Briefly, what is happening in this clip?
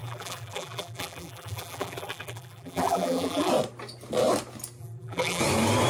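Paper vacuum bag rustling with small clicks as it is fitted into a Hoover Conquest upright.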